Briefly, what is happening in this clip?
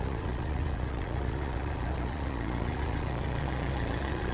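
Minneapolis-Moline GTA vintage tractor's four-cylinder engine idling steadily.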